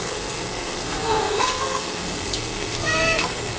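Domestic cat meowing twice: a faint wavering mew about a second in, then a clearer, louder meow about two and a half seconds in that drops in pitch at the end.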